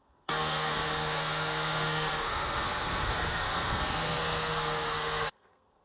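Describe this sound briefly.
Craftsman electric angle grinder running and grinding down a plastic wiring connector, trimming an 8-pin plug to a 6-pin.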